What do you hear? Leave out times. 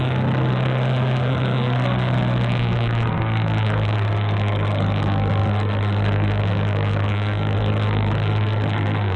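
Honda Africa Twin's V-twin engine running steadily under way.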